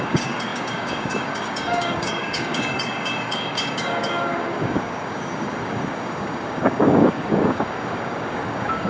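New Jersey Transit commuter train passing on the Coast Line, with a fast, even clatter and a thin ringing tone that stop about four seconds in. Two louder rushes of noise come near the start and again about six and a half seconds in.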